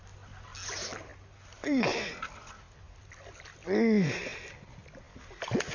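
A hooked mangrove jack thrashing and splashing at the water's surface beside the boat. Two drawn-out wordless vocal exclamations, each rising then falling in pitch, come about two and four seconds in and are the loudest sounds. A sharper burst of splashing follows near the end.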